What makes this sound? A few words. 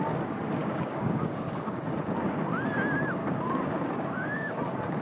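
roller coaster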